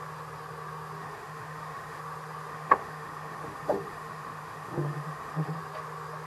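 Steady drone of a boat's engine under way, with four short knocks from about two and a half seconds in, the first the sharpest.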